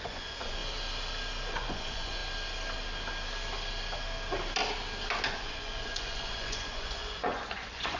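Hand nut driver working the screw of a radiator hose clamp, making a few light metallic clicks and knocks spread through, over a steady hiss.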